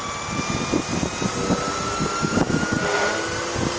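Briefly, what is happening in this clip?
Electric RC helicopter spooling up.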